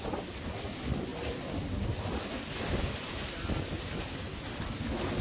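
Wind buffeting an open-air microphone: a continuous rumbling noise that rises and falls in gusts.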